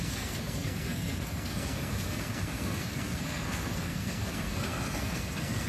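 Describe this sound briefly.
Freight train of covered hopper cars rolling past: a steady low rumble with wheels clicking over the rails now and then.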